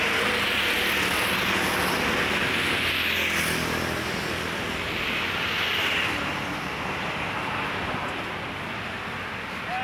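Road traffic passing close by: vehicles go by as two loud swells of noise in the first four seconds, followed by a steadier, quieter traffic noise.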